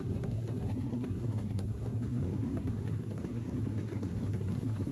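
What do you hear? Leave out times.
Motorcycle engines running loud and steady through aftermarket BSS exhaust silencers.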